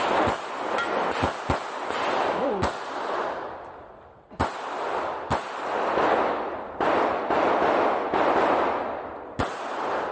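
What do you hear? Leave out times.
Pistol shots fired during a practical shooting stage, each ringing out with a long echoing tail. There is a quick string of about eight shots.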